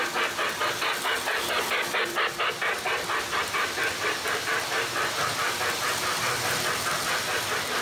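Lionel 700E New York Central Hudson model steam locomotive chuffing at about five beats a second as it runs past, loudest about two seconds in and fading as it moves away. Under the chuffs, its passenger cars rumble along three-rail track.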